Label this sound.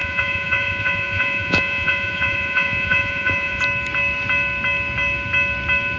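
warning bell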